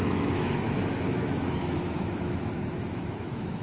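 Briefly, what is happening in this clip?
Road traffic with a coach bus's diesel engine running and pulling away, and motorbikes passing.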